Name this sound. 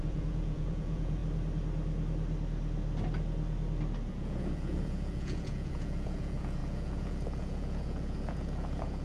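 motorhome engine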